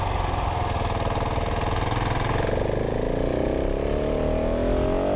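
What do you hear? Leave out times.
KTM 690 SMC R's LC4 single-cylinder engine, heard onboard. It revs up and drops back again and again.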